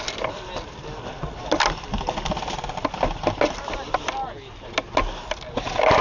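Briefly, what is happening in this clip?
Footsteps and gear rustling as the wearer moves over grass, with scattered clicks and knocks.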